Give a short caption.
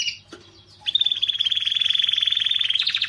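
Domestic canary singing.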